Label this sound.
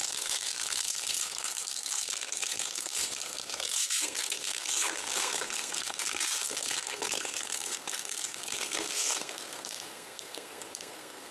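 foil wrapper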